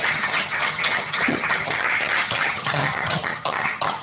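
Applause: several people clapping, thinning out and stopping about four seconds in.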